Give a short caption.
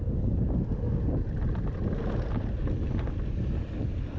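Wind buffeting the camera microphone on a mountain bike riding a dirt singletrack, over a steady rumble of tyres on the trail, with scattered rattles and knocks from the bike.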